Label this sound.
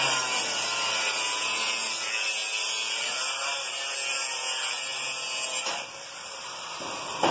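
angle grinder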